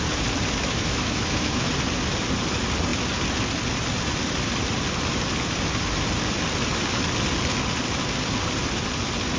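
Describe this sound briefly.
Combine harvester running steadily as its corn head takes in rows of dry corn stalks, an even, unbroken machine noise with a faint steady whine.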